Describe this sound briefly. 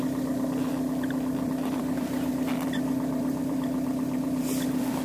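An engine idling steadily at one even pitch, with a few faint clicks over it.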